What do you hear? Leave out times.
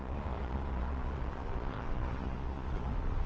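Steady city road traffic noise heard while riding a bicycle along the street, with a constant low rumble underneath.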